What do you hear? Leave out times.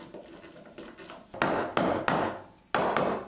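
A self-tapping screw being turned into a wooden block with a hand screwdriver, with faint creaks and clicks.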